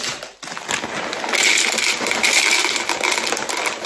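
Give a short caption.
Green hard wax beads poured from a plastic bag into an electric wax warmer pot: a dense pattering stream of small beads clicking into the pot, with the bag crinkling.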